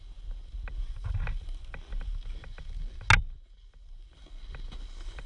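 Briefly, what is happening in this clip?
Snowboard scraping and carving through snow, heard through a pole-mounted GoPro with wind rumble on the microphone and small knocks from the mount.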